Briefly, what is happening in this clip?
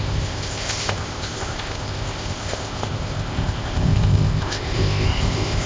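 A vehicle engine idling steadily with a low hum, under a low rumbling noise.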